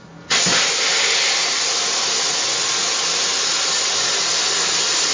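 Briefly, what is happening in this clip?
Compressed air hissing loudly from an air hose.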